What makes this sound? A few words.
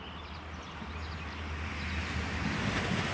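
crossing bell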